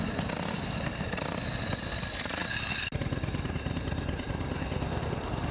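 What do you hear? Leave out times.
Motorcycle engines and traffic mixed with people talking indistinctly.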